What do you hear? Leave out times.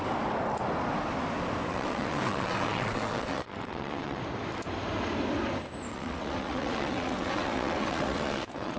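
Loud, steady roar of a low-flying Airbus A320 jet airliner on approach with its landing gear down.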